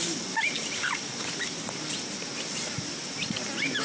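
Australian magpie giving a few faint, short squeaky chirps, spread over a few seconds.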